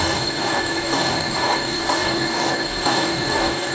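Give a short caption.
Bridgeport slotting head cutting a keyway in a steel coupler.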